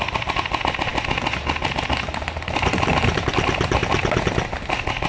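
Paintball marker firing a long, rapid string of shots, a dense even rattle of pops that starts just after the beginning and stops near the end.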